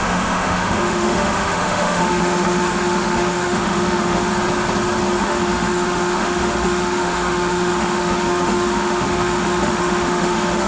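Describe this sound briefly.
Grove TM1500 truck crane's diesel engine running steadily.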